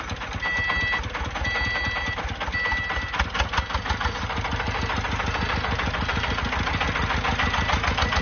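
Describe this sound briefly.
The 40-horsepower diesel engine of a three-wheeled công nông tipper truck running under load with a rapid, even pulse as the sand-laden truck manoeuvres.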